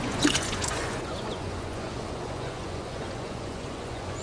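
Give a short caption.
Steady outdoor background noise with a low rumble.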